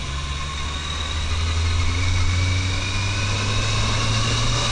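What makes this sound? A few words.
motorcycle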